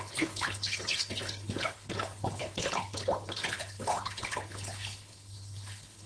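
Milk pouring from a carton into a stainless steel pan, splashing into the milk already there; the pouring grows fainter about five seconds in.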